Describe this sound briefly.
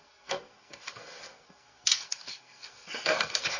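Irregular knocks and metallic clatter as the sheet-metal display panel and chassis of an opened LCD TV are lifted and shifted by hand.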